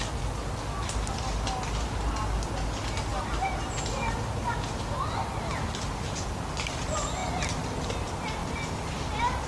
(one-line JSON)
{"title": "Vilnius, Lithuania, listening to drizzle", "date": "2020-10-17 16:15:00", "description": "standing in the autumn colored wood near big town and listening to drizzle...", "latitude": "54.66", "longitude": "25.31", "altitude": "175", "timezone": "Europe/Vilnius"}